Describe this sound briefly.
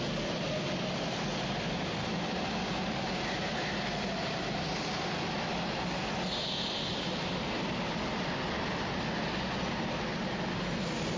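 Several go-karts lapping an indoor hall track: a dense, steady engine drone that rises and falls in pitch as the karts accelerate and slow, with brief tyre squeals now and then, all echoing off the hall walls.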